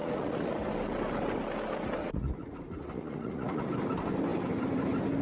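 Go-kart engine running as the kart is driven around the track. The sound drops abruptly about two seconds in, then builds back up.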